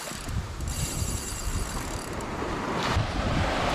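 Wind buffeting the microphone over the wash of beach surf; the surf hiss grows louder in the last second or so.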